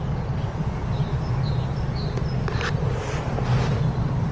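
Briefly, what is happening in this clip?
Outdoor ambience.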